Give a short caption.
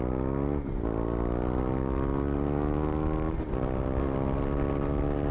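KTM Duke 390's single-cylinder engine through an aftermarket barrel exhaust, accelerating hard through the gears: the pitch climbs and breaks at three quick upshifts.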